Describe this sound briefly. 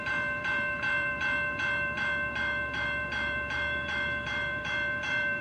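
Railroad crossing bell ringing in a fast, even rhythm while the crossing is activated for an approaching train, over a low steady hum.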